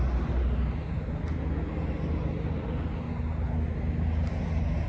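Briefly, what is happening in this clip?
Heavy truck on a highway: diesel engine hum with tyre and road noise.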